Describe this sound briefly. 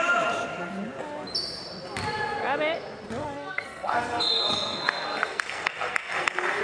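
Basketball game sound in a gym: the ball bouncing on the hardwood, sneakers squeaking during play, and crowd voices echoing around the hall.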